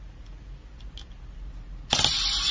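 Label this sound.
mechanism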